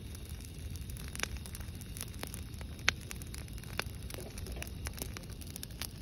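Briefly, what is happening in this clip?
Brush-pile campfire of dry branches and logs burning, crackling continuously with scattered sharp pops over a steady low rumble.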